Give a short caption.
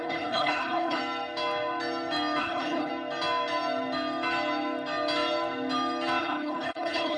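Church bells ringing out at the close of a service, struck again and again at an even pace, their tones overlapping and ringing on.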